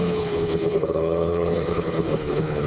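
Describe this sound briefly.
Honda TRX250R ATV's two-stroke single-cylinder engine running under throttle, its pitch rising and falling as the rider works the throttle.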